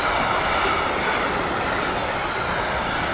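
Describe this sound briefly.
Freight train passing close by.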